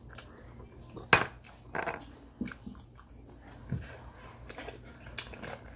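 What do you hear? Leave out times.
Sounds of eating at a table: scattered clicks and knocks of a sauce dish and food being handled.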